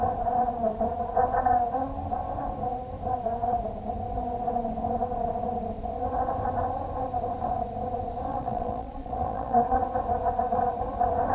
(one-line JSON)
{"title": "Danube Canal Vienna - Riverharp Recording", "date": "2012-09-28 18:16:00", "description": "Approx. 7m of 0.5mm nylon line with 500g metal weight suspended in current from pole. Schaller Oyster piezo pick up as contact mic on small wooden plate connected to string. Recorded with Zoom H1. mono.", "latitude": "48.25", "longitude": "16.37", "altitude": "162", "timezone": "Europe/Vienna"}